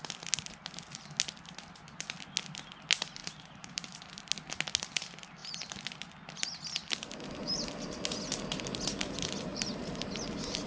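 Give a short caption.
Wood campfire crackling and popping, with birds chirping now and then.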